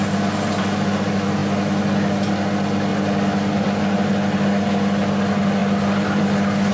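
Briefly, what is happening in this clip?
BEKO WMB 51441 front-loading washing machine running mid-cycle.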